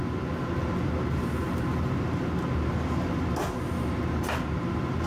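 A steady low background rumble, with a few sharp clicks of a knife against a metal sheet pan while meatloaf is cut, two of them about three and a half and four and a half seconds in.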